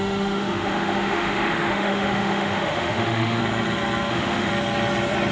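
Engine of a small propeller airplane droning steadily as it climbs overhead.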